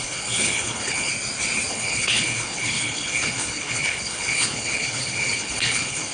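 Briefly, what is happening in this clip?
Crickets chirping, a faint steady high pulsing trill.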